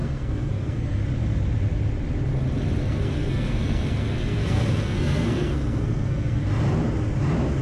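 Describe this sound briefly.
Rebuilt, cammed 351 Cleveland V8 with extractors running at idle while its distributor is turned by hand to add ignition advance.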